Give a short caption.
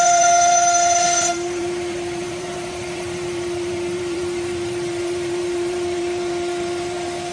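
ATC CNC router running.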